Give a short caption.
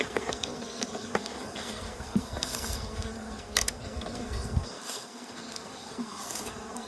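Swarm of western honeybees buzzing around an open hive, a steady hum, with a few light clicks and knocks from handling near the hive.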